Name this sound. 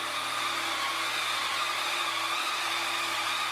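motorcycle engine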